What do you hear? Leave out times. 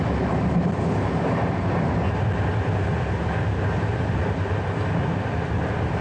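Express passenger train running at speed, heard from the side of a coach: a steady rumble of wheels on rail.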